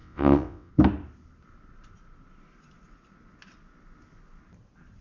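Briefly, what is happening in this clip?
Objects set down and handled on a wooden workbench.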